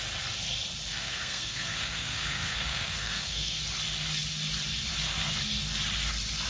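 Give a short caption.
Pistol-grip garden hose nozzle spraying a jet of water onto foam-covered toys and wet concrete.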